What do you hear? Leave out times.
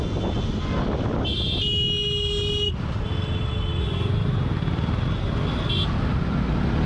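Motorcycle riding through city traffic: a steady rush of wind and engine noise.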